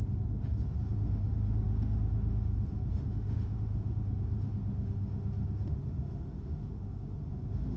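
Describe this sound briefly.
Osaka City Bus driving along a street, heard from inside the cabin: a steady low engine and road rumble.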